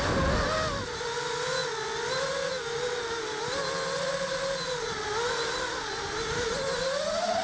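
ZMR hexacopter's six brushless motors and propellers whining, heard from the onboard camera, the pitch wavering up and down with throttle and rising near the end. A short burst of wind rumble on the microphone about half a second in.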